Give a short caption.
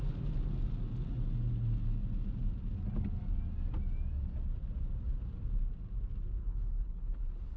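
A car being driven: steady low rumble of the engine and tyres on the road.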